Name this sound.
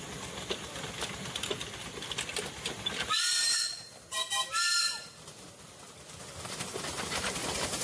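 steam locomotive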